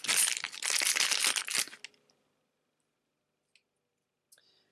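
Clear plastic bag crinkling as hands open it and handle it to get at the metal coins inside. The crinkling stops about two seconds in, and a couple of faint clicks follow.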